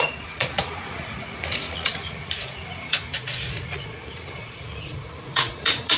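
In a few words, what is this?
spoon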